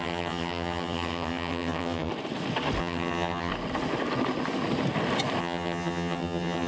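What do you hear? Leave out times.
Mountain bike riding fast over a dirt trail: a steady rush of tyres on gravel with rattling and clicks from the bike, and on and off a low buffeting of wind on the action camera's microphone.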